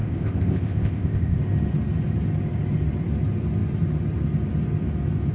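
Farm tractor's diesel engine running steadily under load while towing a Bourgault air seeding drill across the field.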